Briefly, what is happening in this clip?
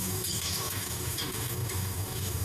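Butter and vegetables sizzling on a hot steel teppanyaki griddle while metal spatulas scrape and tap the plate, giving frequent sharp clicks at irregular intervals. A steady low hum runs underneath.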